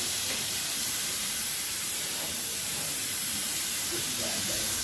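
Gravity-feed spray gun spraying paint onto a motorcycle fuel tank: a steady hiss of compressed air atomising the paint.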